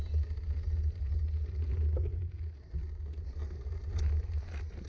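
Steady low rumble from a bicycle-mounted GoPro rolling down a gravel drive: wind buffeting the microphone and tyres on loose gravel, with a few light clicks from the stones.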